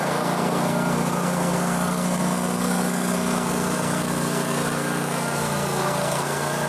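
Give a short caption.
Cub Cadet RZT zero-turn mower's Kawasaki engine running steadily, its pitch rising and falling a little as the machine is driven.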